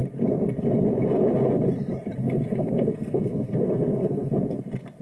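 Dirt bike engine revving as its rear wheel spins in a boggy mud track, heard muffled with little treble.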